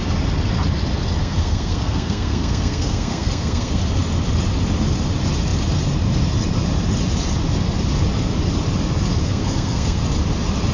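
Freight train of Eaos open coal wagons rolling past, a steady low rumble of wheels on the rails.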